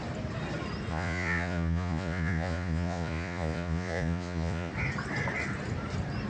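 Crows cawing repeatedly, a short call every second or so.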